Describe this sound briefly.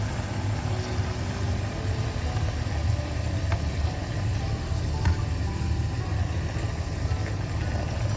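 Food sizzling steadily in a hot frying pan.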